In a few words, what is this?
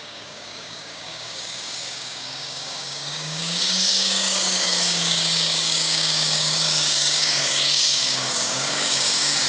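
pulling tractor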